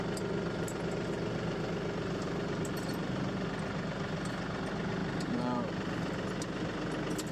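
Tractor engine idling steadily, with a few light metal clicks from the hitch links being handled.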